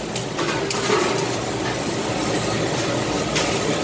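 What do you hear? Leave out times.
Steady hum of a seafood tank's aeration pump and the bubbling of aerated water around live octopus.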